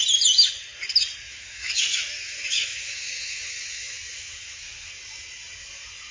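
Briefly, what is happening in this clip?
Outdoor forest ambience.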